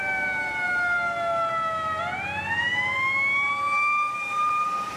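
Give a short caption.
Fire engine sirens wailing.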